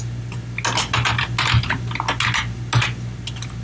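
Typing on a computer keyboard: irregular runs of sharp keystroke clicks as a short word is typed, with brief pauses between runs.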